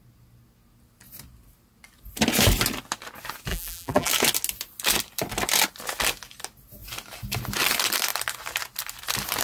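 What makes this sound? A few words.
plastic packaging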